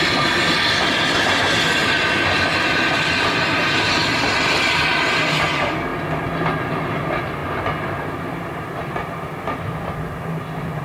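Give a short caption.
Avonside 0-4-0 saddle tank steam locomotive hauling vintage coaches past.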